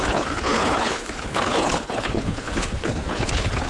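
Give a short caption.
Mountain bike riding downhill over a rocky, loose-slate track: tyres rolling over stones with a constant clatter of small knocks and rattles from the bike, and wind buffeting the handlebar-mounted camera's microphone with a low rumble.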